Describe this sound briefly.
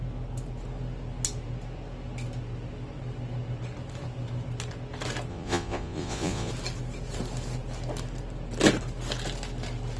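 Crinkling and rustling of plastic-wrapped foam packaging being handled and pulled open.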